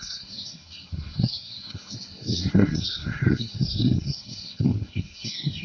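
Small birds chirping again and again, with a pair of lower calls about two and a half seconds in, over gusty wind buffeting the microphone in irregular low rumbles.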